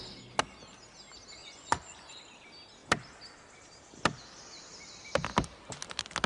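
An axe chopping into a pine trunk: four sharp strokes about a second apart, then a quicker flurry of lighter strokes and splintering wood near the end.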